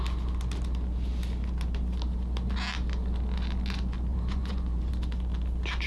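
Plastic joints of a NECA Foot Elite action figure clicking and creaking as they are worked by hand, with handling rustle and a louder scrape about three seconds in, over a steady low hum.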